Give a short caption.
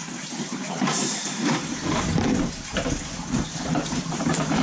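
A large cardboard toy box being opened and handled on a table.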